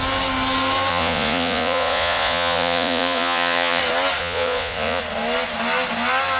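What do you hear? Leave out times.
Two-stroke engine of a track-converted Can-Am Maverick X3 side-by-side running, its revs rising and falling repeatedly.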